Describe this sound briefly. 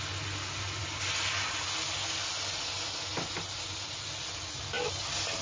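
Sliced shiitake mushrooms sizzling as they are stir-fried on high heat in a black wok, a metal spatula scraping and tossing them in repeated short strokes that ring faintly on the metal.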